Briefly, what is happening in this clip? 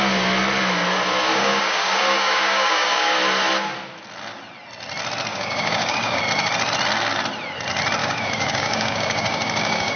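Two-wheel-drive pulling truck's engine running hard under full throttle while it drags a weight-transfer sled, its pitch wavering up and down.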